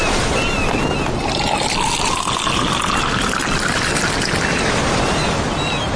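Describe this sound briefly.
Ocean surf and wind on the beach, a steady rushing haze.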